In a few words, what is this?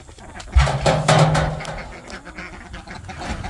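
metal can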